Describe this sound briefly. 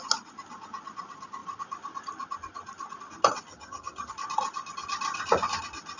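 Electric ceiling fan running overhead with a steady buzzing hum, loud enough to intrude on the recording. A steel ladle clinks a few times against a steel bowl and a glass as the drink is poured.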